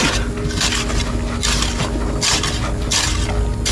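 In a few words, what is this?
hoe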